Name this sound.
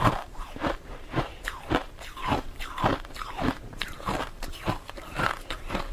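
ice chewing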